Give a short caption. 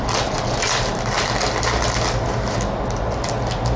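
Foil trading-card pack being torn open and crinkled by hand.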